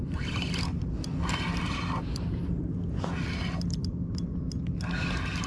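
Spinning reel being cranked in short spurts as a hooked fish is reeled in, giving repeated brief scratchy whirring over a steady low hum.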